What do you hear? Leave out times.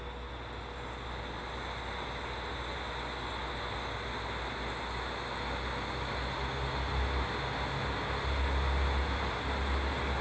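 Diesel railcar running, a steady low engine drone over rail noise.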